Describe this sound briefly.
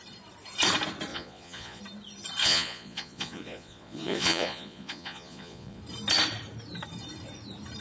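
Metal drop hammer of a hand-operated, rope-lifted soil boring rig, used for a standard penetration test (SPT), falling onto the drill rod.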